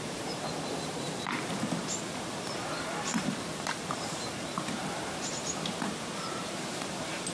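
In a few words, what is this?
swingball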